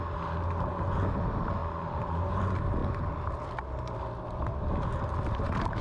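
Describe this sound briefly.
Onewheel XR's hub motor whining steadily while riding.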